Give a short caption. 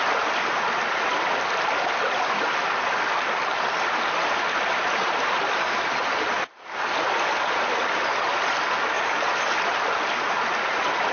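Steady rush of a flowing stream.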